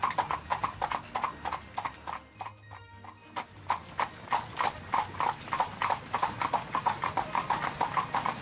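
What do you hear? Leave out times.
Hooves clip-clopping in a fast, even rhythm, as a horse trots on a hard surface, laid over pictures of tractors.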